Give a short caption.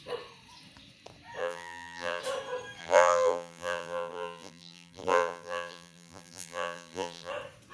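A dog barking repeatedly in short bursts, on and off throughout.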